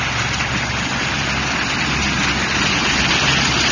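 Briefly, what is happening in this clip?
Heavy rain falling steadily, with the low hum of cars driving through the flooded road.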